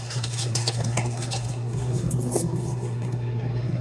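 Phone being handled and pressed against clothing, with scattered rustles and small clicks of fabric rubbing the microphone, over a steady low hum.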